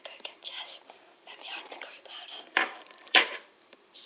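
Rustling and small clicks as a rose is handled, with soft whispering, then two sharp knocks close together near the end.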